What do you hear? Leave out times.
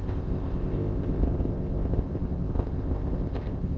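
Wind buffeting a camera mounted on the back row of a Rocky Mountain Construction steel roller coaster, over the steady low rumble of the train running down the track after cresting the lift hill.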